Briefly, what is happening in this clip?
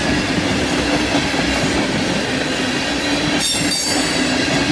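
Freight train of tank cars rolling steadily past: continuous rumble and clatter of wheels on rail.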